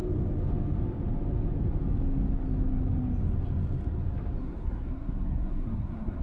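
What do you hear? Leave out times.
Inside an electric commuter train slowing into a station.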